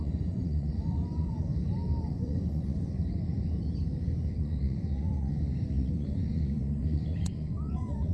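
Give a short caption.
Baby macaque giving short, faint, squeaky calls now and then over a steady low rumble.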